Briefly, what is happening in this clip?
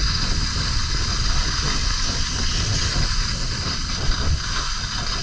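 Wind buffeting the microphone of a camera carried by a downhill skier, a gusty low rumble, with the steady hiss of skis sliding over snow.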